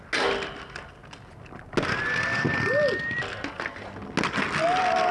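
Skateboard riding: three sharp cracks of the board, about two seconds apart, each followed by the rush of wheels rolling.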